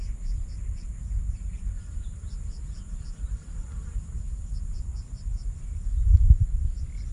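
Insects droning steadily at a high pitch, with short chirps repeating in quick runs, over a low rumble that swells about six and a half seconds in.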